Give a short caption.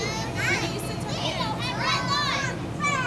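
Young children's excited high-pitched voices, shouting and chattering over one another, over a steady low background hum.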